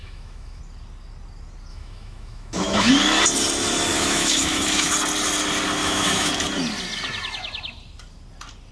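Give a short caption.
A pressure washer's motor humming steadily.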